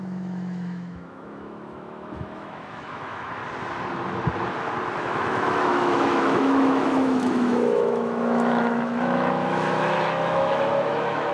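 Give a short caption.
Alfa Romeo 8C Spider's 4.7-litre V8 running hard in several runs, the engine note climbing in steps through the gears, swelling and fading between runs.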